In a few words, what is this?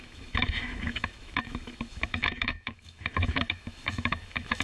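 footsteps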